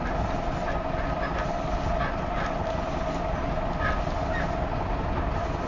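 Tractor-mounted hydraulic winch reeling in its wire rope with the tractor's engine running: a steady mechanical hum with one held tone, and a few faint ticks and scrapes as the dragged tree comes through the snow and brush.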